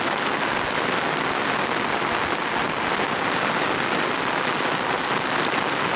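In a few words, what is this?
rain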